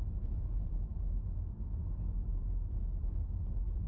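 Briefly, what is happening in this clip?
Car driving along a city street, heard from inside the cabin: a steady low rumble of engine and road noise.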